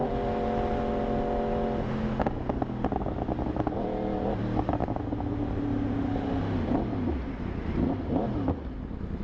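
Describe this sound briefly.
Yamaha R1 sportbike's inline-four engine under way.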